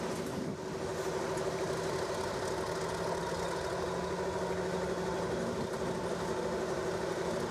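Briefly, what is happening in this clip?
Class 50 diesel locomotive 50007 'Hercules' and two Colas Rail Class 56 diesels, all 16-cylinder engines, running as they move slowly past. The engines give a steady drone with a constant hum above it.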